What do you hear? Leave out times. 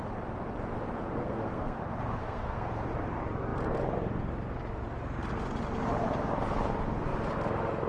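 Bell AH-1Z Viper attack helicopter flying overhead: a steady beat from its four-blade main rotor over the rush of its turbines.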